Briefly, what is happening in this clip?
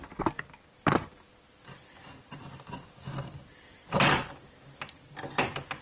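Metal clunks and knocks as a heavy steel shaft is handled and clamped in a bench vise: about seven separate knocks.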